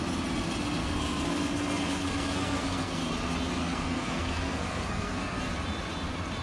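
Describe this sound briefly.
Street traffic with small go-karts driving past on the road, their engines running.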